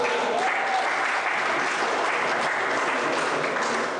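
Spectators applauding at the end of a squash rally, a steady clapping with a voice or two calling out in the first second.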